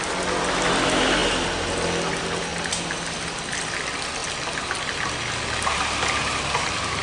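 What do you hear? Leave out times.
Chicken pieces deep-frying in hot oil in a pan, a steady sizzle, with a few light metal clicks as tongs lift the pieces into a wire strainer.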